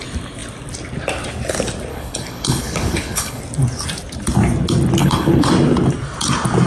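Close-up eating sounds: chewing with scattered sharp clicks and smacks. They start under one and a half seconds in and grow busier and louder from about two and a half seconds in.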